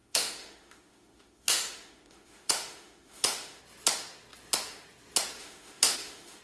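Tin snips cutting the strands of welded wire fencing one by one: a series of about eight sharp metallic snaps, each with a short ring. They come faster at first, then settle at about one and a half snaps a second.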